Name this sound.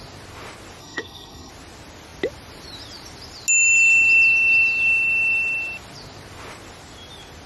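metal ding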